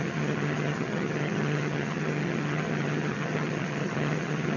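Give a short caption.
Steady rush of a fast-flowing river, an even noise that does not change, with a low steady hum beneath it.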